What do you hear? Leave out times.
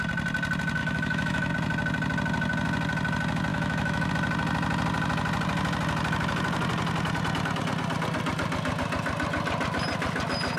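Single-cylinder diesel engine of a two-wheel walking tractor running steadily under load while ploughing.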